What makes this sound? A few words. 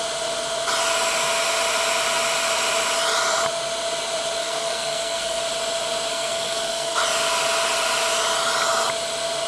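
CPAP blower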